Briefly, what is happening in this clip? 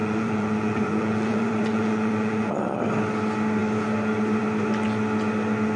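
A steady mechanical hum at one constant pitch.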